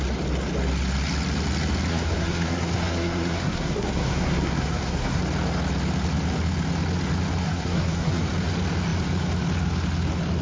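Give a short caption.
Boeing Stearman biplane's radial engine idling on the ground with the propeller turning.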